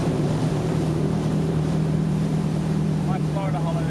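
Nautique ski boat's inboard engine running at a steady towing speed, with the wash of its wake and wind on the microphone.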